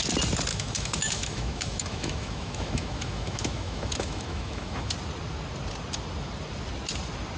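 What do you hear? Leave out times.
Segmented tent poles clinking and clicking as they are shaken out and their sections snapped together.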